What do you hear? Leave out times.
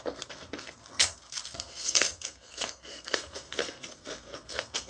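Close-miked eating sounds: crisp crunching and wet chewing of a raw napa cabbage leaf wrapped around sliced pork belly, with irregular crunches throughout.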